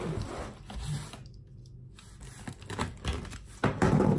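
Cardboard scraping and rustling with sharp knocks as the flaps of a large cardboard box are pulled open and folded back, loudest about four seconds in.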